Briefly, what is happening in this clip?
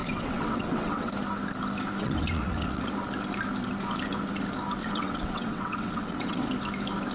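Water trickling and dripping from an aquarium's overhead filter tray as thin streams fall through its holes into the tank. The sound is faint.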